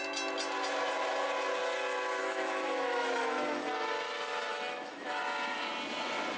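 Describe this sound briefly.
Railroad crossing bell ringing as a train approaches sounding its horn, a chord of several notes.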